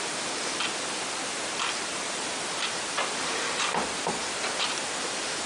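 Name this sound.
ticking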